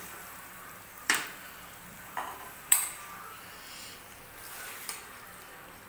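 Long steel spatula clinking against a steel kadai while scooping cooked banana-blossom and potato curry out into a bowl: three sharp metal clinks in the first half, and a fainter one later.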